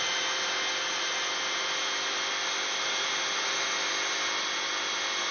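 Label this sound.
jigsaw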